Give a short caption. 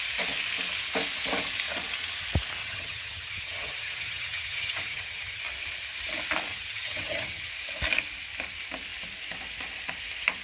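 Diced potatoes sizzling steadily in oil in a frying pan, with a spoon scraping and clicking against the pan as they are stirred.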